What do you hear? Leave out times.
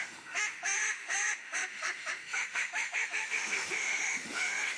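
Mallard duck calls blown by hunters: strings of loud quacks and dense, rapid cutting chatter from several calls at once.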